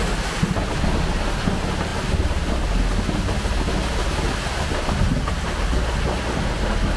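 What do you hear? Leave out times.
Concrete mixer truck discharging into a bored pile: the truck engine drones while wet concrete rushes out of the turning drum and down the chute into the tremie pipe, a loud, steady rushing noise.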